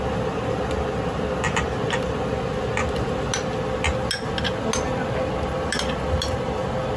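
Metal spoon clinking against a glass bowl and a steel mixing bowl while scooping pineapple chunks out: about ten short, sharp clinks at uneven intervals, the loudest a little past three and a half seconds in.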